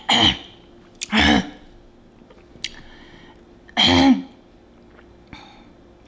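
A woman coughing and clearing her throat in short harsh bursts, three close together and one more about three and a half seconds in, choking on her own saliva.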